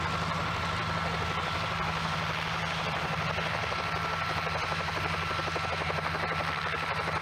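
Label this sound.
propeller aircraft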